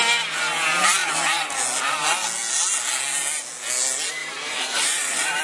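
Radio-controlled off-road racing trucks running around a dirt track, their motors whining and rising and falling in pitch as they speed up and slow down, over a steady hiss.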